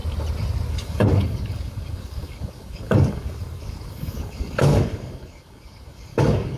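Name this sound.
heavy machinery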